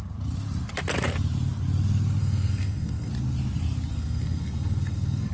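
Car engine running with a low, steady rumble, and a short clatter about a second in.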